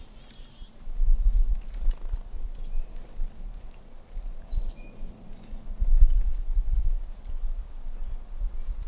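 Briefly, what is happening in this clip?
Small birds calling in snowy woods.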